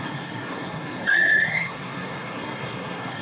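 A baby macaque gives one short rising, whistle-like cry about a second in, a call for its mother. Faint short high chirps sound now and then.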